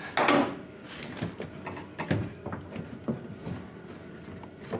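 Hard plastic taillight housing and trim being handled against the car's rear body panel: a loud scrape about half a second in, then a run of light plastic clicks and knocks.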